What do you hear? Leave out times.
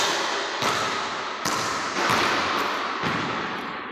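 A basketball bouncing on a hardwood gym floor and banking off the backboard and rim, one shot after another. Each impact rings out with a long echo in the large empty gym.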